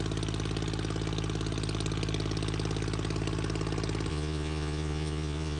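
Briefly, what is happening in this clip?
Water taxi's engine running steadily while the boat is underway.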